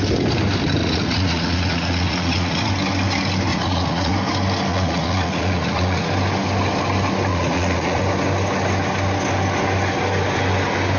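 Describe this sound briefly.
Rice combine harvester's engine running steadily under load, with the clatter of its cutting and threshing mechanism as it harvests standing rice.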